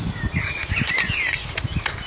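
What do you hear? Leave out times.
Hands working the plastic casing of a DJI Spark drone battery.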